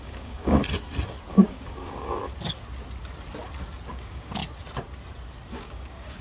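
An inflated rubber balloon being bitten and handled by a baby macaque: short rough rubbery noises, loudest about a half and one and a half seconds in, then a few faint clicks.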